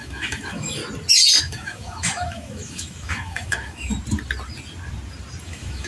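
Birds chirping and calling faintly in the background, with short falling calls, and one short, loud, hissy squawk-like burst about a second in.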